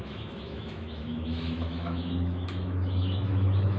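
A low, steady electrical hum from the electric bicycle's 12-volt battery and step-up inverter setup, growing louder in the second half, with a single sharp click near the middle. Birds chirp faintly in the background.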